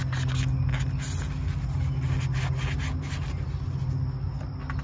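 A rag rubbing and wiping a part clean: a few short scuffs in the first second and a half, fainter ones later, over a steady low hum.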